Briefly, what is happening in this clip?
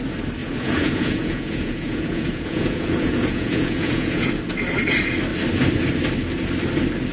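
Steady road noise inside a vehicle's cab while it drives along a snow-covered road: engine and tyres running, with light rattling from the cab.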